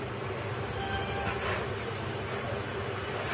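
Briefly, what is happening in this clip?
Steady sizzle of pork fatback frying in a pan over a gas flame.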